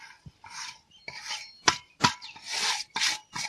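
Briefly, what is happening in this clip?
Fingers scraping and rubbing food off a steel plate into an aluminium pot: a series of short scraping strokes with several sharp clicks of metalware.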